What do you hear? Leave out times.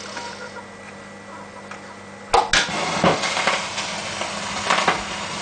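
Scattered handling clicks and rustles around a turntable.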